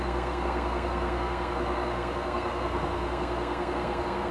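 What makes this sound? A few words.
room tone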